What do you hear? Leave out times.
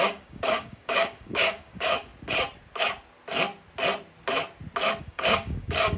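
Flat hand file stroked across the corner of a wooden block held in a vise, rounding it over.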